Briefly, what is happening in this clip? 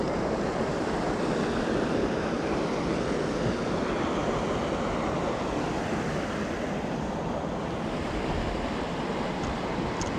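Wind buffeting the microphone as a steady rushing noise.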